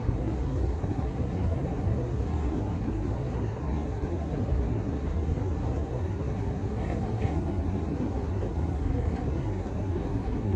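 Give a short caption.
Steady cabin noise inside an Airbus A319-100 on its approach: the drone of its CFM56 engines and rushing air, mostly a low rumble, with a faint steady high whine over it.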